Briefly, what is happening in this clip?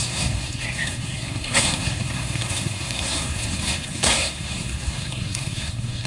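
Hands rustling through leafy plants while gripping a freshly caught fish, with a few sharp clicks.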